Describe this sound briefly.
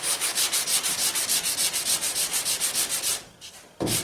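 Hand block sanding of FeatherFill G2 polyester primer on a car hood: long sanding blocks dragged back and forth make a continuous dry, scratchy rasp of quick strokes.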